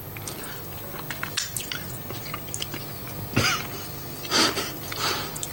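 A man tasting a gluey, over-processed potato purée in his mouth: scattered wet mouth clicks and lip smacks, with a couple of breathy sounds in the second half.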